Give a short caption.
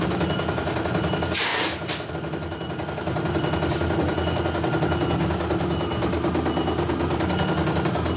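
CNY E900 computerized embroidery machine stitching, its needle going up and down in a fast, even rhythm.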